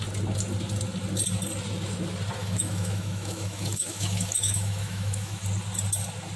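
Seedai, small rice-flour dough balls, sizzling in hot oil in a kadai just after being dropped in: scattered sharp crackles of frying over a steady low hum.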